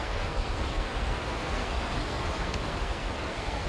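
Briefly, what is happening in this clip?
Small waves washing up a shallow sandy beach, a steady surf hiss, with a low wind rumble on the microphone underneath.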